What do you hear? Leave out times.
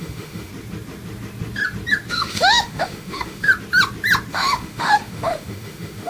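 Two 26-day-old Polish Lowland Sheepdog puppies play-wrestling, giving a string of short, high-pitched squeaks and yips.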